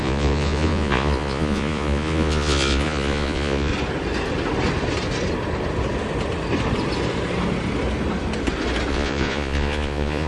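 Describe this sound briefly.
Freight train of tank cars rolling past close by: a steady rumble of steel wheels with clickety-clack over the rail joints and scattered sharp metallic clicks.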